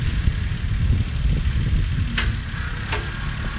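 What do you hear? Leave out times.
International Harvester 234 compact tractor's diesel engine running steadily as the tractor drives with its front loader, with a few faint clicks now and then.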